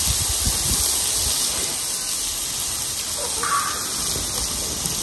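Steady hiss, typical of minced chicken sizzling over a grill, with a few low thuds near the start and a short higher-pitched sound about three and a half seconds in.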